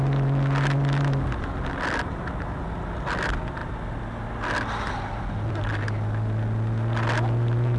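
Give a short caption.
Car engine heard from on board while driving, its note rising slowly as the car gathers speed.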